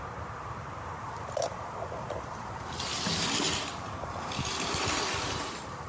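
A shed door being opened: one sharp click or knock about a second in, then two rough scuffing noises shortly after, over a steady low rumble.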